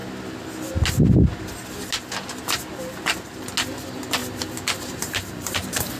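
Flip-flops slapping a hard floor as a child hops and dances, sharp slaps at roughly two a second, with one heavier low thump about one and a half seconds in.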